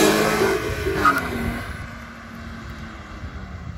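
A car engine running, fading steadily and nearly gone by about halfway through.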